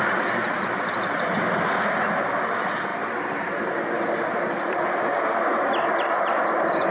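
Twin-engine piston propeller airplane at takeoff power, its engines and propellers droning steadily as it lifts off and climbs away. A bird chirps rapidly several times about halfway through.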